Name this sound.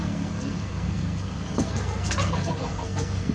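rooster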